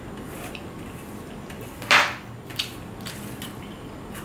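Fingers working food around a stainless steel plate during a meal eaten by hand, giving a series of short scrapes and ticks against the metal, with one much louder knock about one and a half seconds in.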